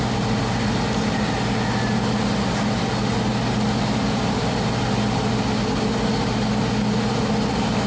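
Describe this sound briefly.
A steady, unchanging mechanical hum of a running motor, holding the same pitch throughout.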